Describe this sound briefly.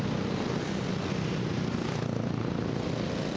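A steady din from a column of small motorcycles and scooters riding past in city traffic, their engines rising and falling as each one goes by.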